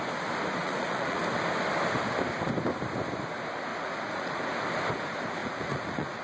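Strong winds of an EF-4 tornado: a steady rushing noise, with irregular gusts buffeting the microphone.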